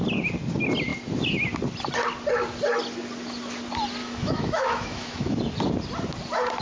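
Six-week-old Labrador retriever puppies giving faint, short whines and yips several times, starting with a few high falling squeaks.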